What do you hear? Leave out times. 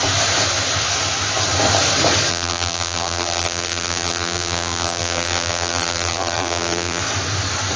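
Chopped bottle gourd and radish sizzling in oil in an aluminium pressure cooker while a wooden spatula stirs them, a steady hiss with scraping.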